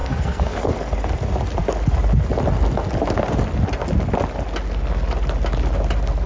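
Wind buffeting an outdoor microphone: a steady low rumble with irregular crackling on top.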